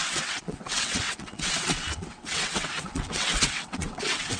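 A disposable plastic notched scraper dragging flooring adhesive across the desktop board, in faint scraping strokes a little more than one a second.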